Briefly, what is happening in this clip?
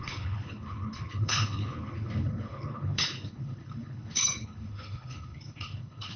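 A metal spoon clinks and scrapes against a ceramic bowl and plate as chayote slices are scooped onto rice.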